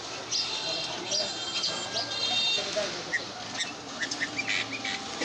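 Red-vented bulbuls giving a few clear chirping calls in the first half, followed by a scatter of short, sharp ticks and chirps.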